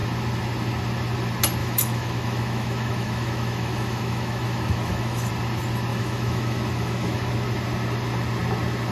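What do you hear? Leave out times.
Steady low mechanical hum in a kitchen while sugar heats in a frying pan on a gas burner.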